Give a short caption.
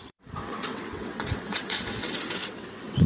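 Scattered light metallic clinks and taps on a steel roof-frame beam.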